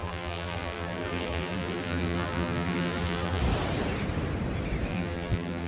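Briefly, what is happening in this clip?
Surf washing on an open beach, a steady rush that swells and eases, with wind buffeting the microphone.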